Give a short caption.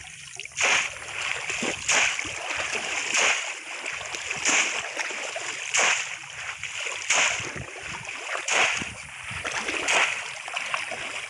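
A conical bamboo polo fish trap being driven down into shallow, muddy pond water and lifted out again while wading.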